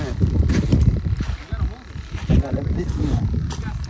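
Voices talking over a low, irregular rumble of wind buffeting the microphone.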